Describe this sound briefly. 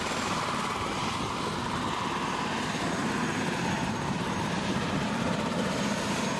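Eurocopter EC130 light turbine helicopter running on the ground with its rotor turning: a steady, loud rush of rotor and engine noise with a thin high turbine whine over it.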